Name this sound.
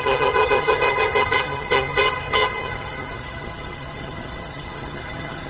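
car horn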